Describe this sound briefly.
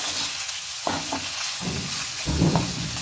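Boiled peas and green capsicum sizzling in oil in a non-stick pan as their moisture cooks off, with a spatula scraping and knocking against the pan now and then as they are stirred.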